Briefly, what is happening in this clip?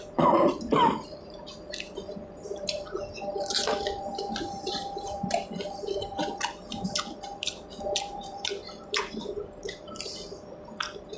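Close-up eating of pani puri: crisp puris cracking, wet chewing and slurping of the spiced water, in many small clicks and squishes.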